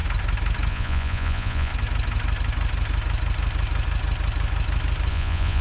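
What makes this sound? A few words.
diesel engine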